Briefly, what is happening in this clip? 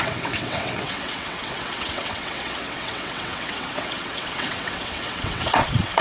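Food sizzling while it cooks, a steady hiss broken by a few sharp clicks and knocks.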